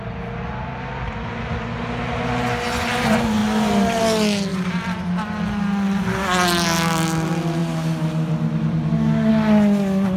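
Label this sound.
race car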